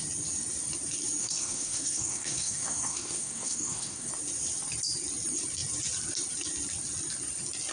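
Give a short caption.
Water dripping from rain-soaked foliage in scattered soft ticks, over a steady high-pitched hiss.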